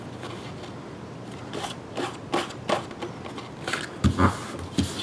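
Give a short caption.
Sheets of cardstock and patterned paper being handled and shuffled together by hand.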